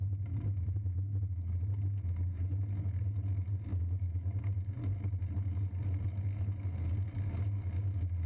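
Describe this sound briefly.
Steady loud low rumble of wind and road vibration picked up by a camera mounted on a bicycle's seat post while riding on wet pavement.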